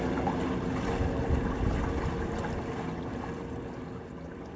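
Boat running across open water: the rush of wash and wind buffeting the microphone, with a steady low hum underneath. It fades out over the last couple of seconds.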